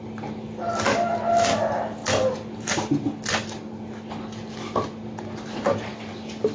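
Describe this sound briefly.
Kitchen knife slicing red chilies on a wooden cutting board: irregular sharp knocks of the blade striking the board, over a steady low hum.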